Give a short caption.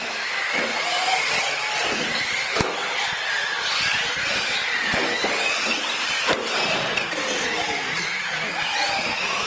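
Several electric RC UTV trucks racing on a concrete floor: overlapping motor whines rising and falling in pitch as they speed up and slow down, with scattered sharp knocks from landings and hits against the ramps.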